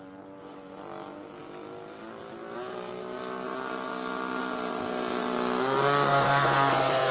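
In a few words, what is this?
model airplane engine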